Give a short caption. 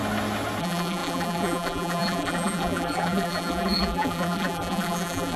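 CAT D6R XL bulldozer's diesel engine running hard as the dozer pushes earth.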